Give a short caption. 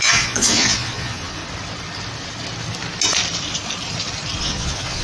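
A steel spoon scraping and clinking against a kadhai as a thick pea masala is stirred while it fries, with a faint sizzle underneath.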